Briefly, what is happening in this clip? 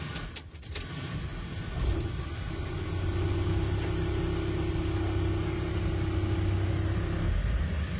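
Iveco Eurocargo truck's engine running under way, heard from inside the cab as a steady low rumble.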